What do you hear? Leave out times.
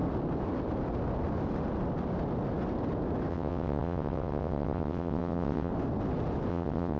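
Loud, steady rush of wind buffeting the microphone of a camera mounted outside a moving van, mixed with the van's road and tyre noise.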